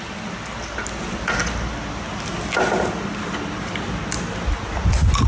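A few scattered small clicks and taps as young macaques bite at a green lotus seed pod and pick at loose lotus seeds on a wooden table, with a short cluster of soft knocks about four and a half seconds in.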